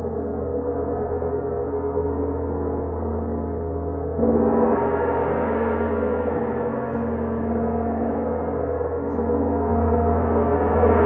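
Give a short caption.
Zildjian gong played with a soft mallet, its strokes blending into one long ringing wash that swells and ebbs.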